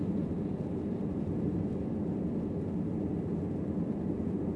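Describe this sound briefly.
Jet airliner cabin noise during the climb after takeoff.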